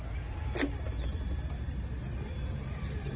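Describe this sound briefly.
Traxxas TRX-6 6x6 RC crawler's electric motor and drivetrain running as it crawls over grass and rock, with a low rumble throughout.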